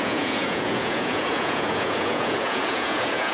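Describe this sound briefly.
Double-stack intermodal container train's well cars rolling past at close range: a steady, loud rolling noise of steel wheels on the rails.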